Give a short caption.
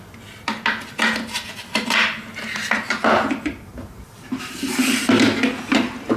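A ball rolls down a wavy plastic marble-run track and a wooden rail ramp.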